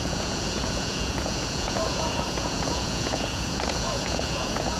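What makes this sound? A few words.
car interior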